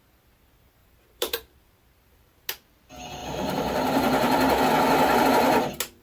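Mini lathe motor starting after two sharp clicks. It runs up to speed over about a second, runs steadily for a couple of seconds, then cuts off sharply with a click. This is a short single-point thread-cutting pass on a steel stud.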